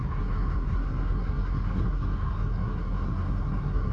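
Ford 6.0 Powerstroke V8 turbo-diesel idling steadily, heard from inside the cab, soon after a cold start while its oil pressure is still building up.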